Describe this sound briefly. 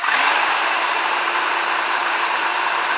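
Electric hedge trimmer running at full speed.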